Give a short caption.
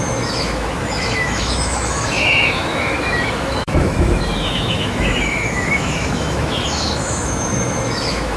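Small birds chirping over a steady outdoor hiss and low rumble.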